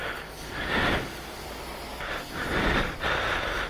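Jet-wash lance spraying foam onto a motorcycle, hissing in swells as the jet sweeps across the bike, loudest about a second in and again near the three-second mark.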